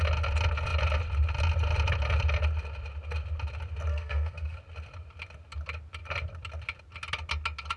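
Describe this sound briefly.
A dragster's engine running steadily at low speed as the car rolls slowly.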